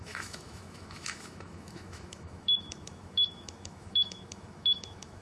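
Wepoy S92 handheld barcode scanner beeping as it scans a label: five short high beeps at one pitch, about 0.7 s apart, starting a little under 3 s in, each marking a barcode read. Two faint clicks come before the beeps.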